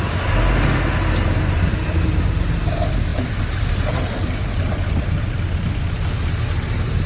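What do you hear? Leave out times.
Heavy diesel earthmoving machinery running steadily with a low engine rumble that swells a few times, with scattered sharp clanks.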